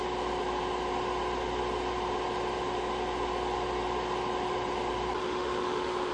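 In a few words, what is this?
fume extractor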